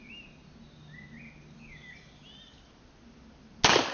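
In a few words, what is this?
revolver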